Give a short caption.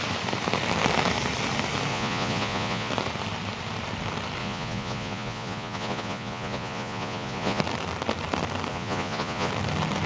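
Heavy rain falling steadily on the street.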